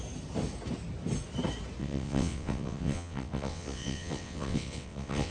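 Passenger train coach rolling into a station: wheels clacking over rail joints over a steady rumble, with a few brief faint squeals from the wheels.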